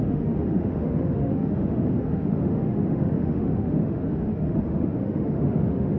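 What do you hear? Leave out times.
Kawasaki Vulcan S 650 motorcycle cruising at steady highway speed.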